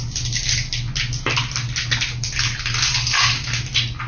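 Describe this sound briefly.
Small crinkles and clicks of hard-candy wrappers being unwrapped by hand, mixed with wet mouth sounds of sucking on the candy, over a low steady hum.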